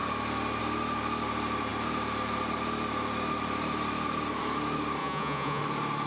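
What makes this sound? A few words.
motorcycle engine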